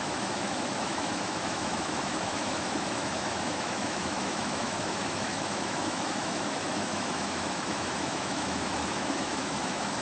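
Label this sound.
cicada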